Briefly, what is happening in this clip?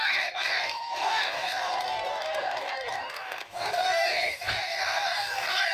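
A squad of men shouting together in unison during a group drill.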